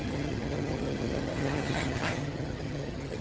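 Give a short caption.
Steel wheels of a long string of freight coal hopper cars rolling past on the rails.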